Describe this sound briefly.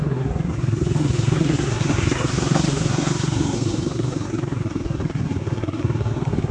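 Small motorcycle engine running steadily while ridden on a dirt track, heard from the saddle as a rapid, even low pulse.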